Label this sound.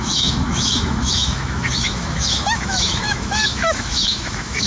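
bird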